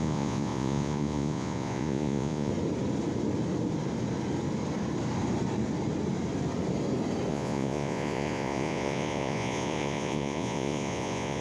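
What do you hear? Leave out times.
Large propane torch burning with a loud, steady rushing noise as its flame heats stainless steel.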